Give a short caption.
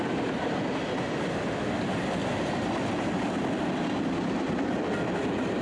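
Loud, steady noise of a freight train's cars rolling past close by: a long string of covered hoppers, tank cars and boxcars, their steel wheels running on the rails.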